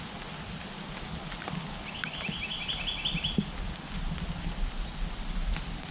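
Bare feet walking on a dirt path strewn with dry bamboo leaves, with soft scattered crunches. A bird gives a quick run of about ten chirps about two seconds in, and short high chirps come and go throughout.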